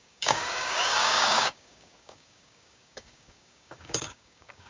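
Cordless Kobalt brushless hammer drill run briefly, about half a second in: the motor's whine rises as it spins up, holds for about a second, then stops. A few faint clicks and knocks follow.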